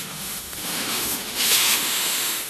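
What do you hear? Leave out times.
Nylon pump sack being squeezed to push air through the valve into an Exped down-filled sleeping mat: a rushing hiss of air with rustling fabric.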